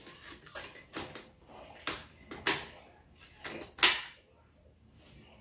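Light plastic clicks and knocks as a Roomba S9's rubber extractor roller is handled and fitted back into its cleaning head. There are about half a dozen separate clicks, and the loudest snaps just after three and a half seconds in.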